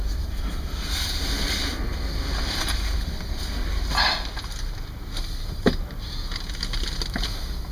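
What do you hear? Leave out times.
Rustling and small knocks of a person settling under a sleeping bag in a rowing boat, over a steady low rumble.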